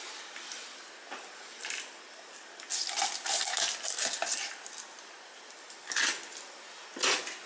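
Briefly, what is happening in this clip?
Kitchen knife scraping the scales off a sea bream on a wooden cutting board.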